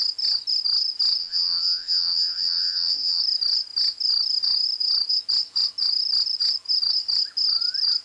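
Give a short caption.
Night insects chorusing in a steady, high, fast-pulsing trill.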